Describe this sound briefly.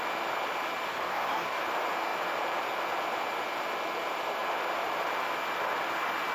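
Steady rush of airflow and motor noise picked up by a camera mounted on a Multiplex EasyStar electric RC plane in flight.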